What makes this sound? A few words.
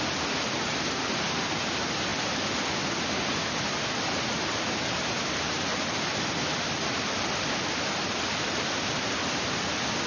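stream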